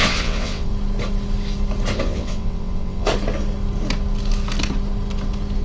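Scattered light clicks and taps at irregular intervals, over a steady low hum.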